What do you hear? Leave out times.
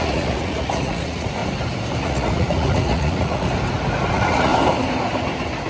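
Two Litra EG electric locomotives, EG 3107 and EG 3103, passing close by on the track.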